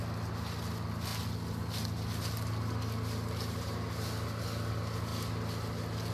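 Steady low mechanical hum from the Union Pacific steam excursion train's cars, with wind noise on the microphone.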